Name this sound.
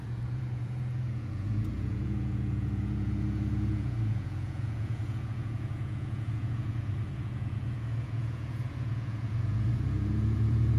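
truck engine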